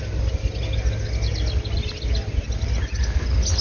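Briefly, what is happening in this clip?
Small birds chirping repeatedly, short high notes, over a steady low rumble.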